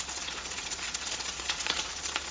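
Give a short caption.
Chicken pieces browning in oil in a nonstick frying pan: a steady sizzle with frequent small crackles and pops.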